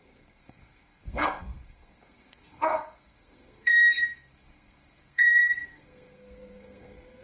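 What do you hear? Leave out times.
African grey parrot mimicking a dog's barks.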